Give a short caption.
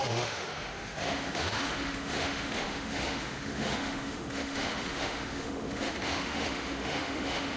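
A kitten eating wet cat food noisily, with rapid wet chewing and smacking, the buzzsaw-like eating noise of a hungry kitten.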